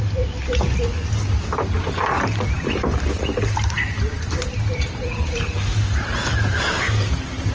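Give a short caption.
A fishing net being hauled by hand into a wooden dugout outrigger canoe, with rustling handling noise and a few sharp knocks.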